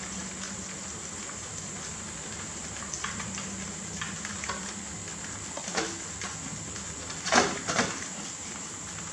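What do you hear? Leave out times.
Two rabbits nibbling and chewing sweet basil leaves: faint, scattered crunching clicks and leaf rustles.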